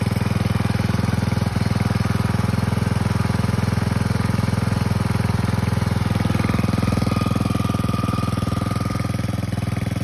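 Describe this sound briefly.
Small go-kart engine running steadily.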